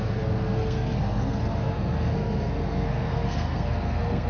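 Ride noise inside a moving MAZ-105 articulated city bus: steady engine and road rumble with a faint whine that shifts slightly in pitch.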